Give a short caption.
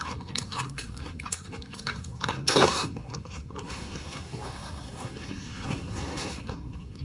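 Close-up chewing of shrimp and catfish, with many small wet clicks and a few louder crunches.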